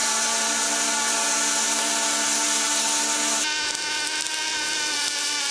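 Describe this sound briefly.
Robotic arc welding: the welding arc at the KUKA robot's torch buzzes steadily with a hiss.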